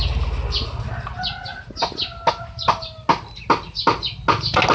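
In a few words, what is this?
chicken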